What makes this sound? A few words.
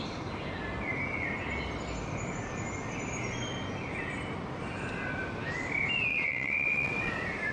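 red fox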